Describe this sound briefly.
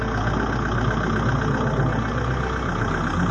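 Steady engine noise, a motor running without letup.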